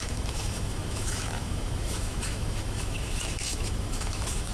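Handheld corner-rounder punch clicking as it rounds the corners of a cardstock strip, with faint paper handling between the clicks. The sharpest click comes about three and a half seconds in.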